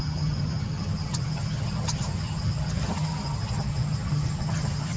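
Steady high-pitched drone of insects in the forest, two constant tones held without a break, over a low steady rumble, with a few faint ticks.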